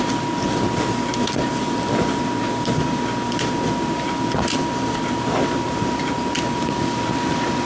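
Scattered light clicks and taps from a cat pawing at a wire-and-cardboard wand toy on a leather couch, with one sharper click about one and a half seconds in. A faint steady high tone runs underneath.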